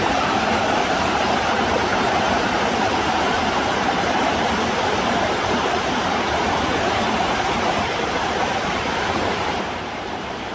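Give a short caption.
Small mountain stream rushing down bare rock slabs, a steady hiss of falling water.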